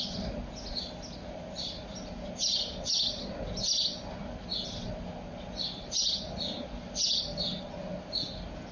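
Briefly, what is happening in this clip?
Birds chirping: many short, high chirps in quick succession throughout, over a steady low hum.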